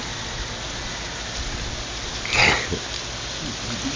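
Steady outdoor background hiss, with one short vocal sound from a toddler about two and a half seconds in.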